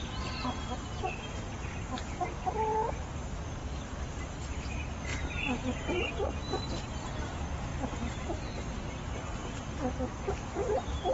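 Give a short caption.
Sanhuang hens clucking softly, with short calls on and off over a low steady hum.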